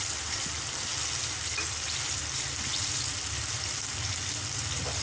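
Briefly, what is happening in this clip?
Coated chicken pieces deep-frying in hot oil in a wok: a steady crackling sizzle.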